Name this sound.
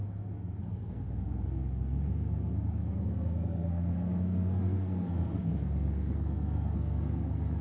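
car engine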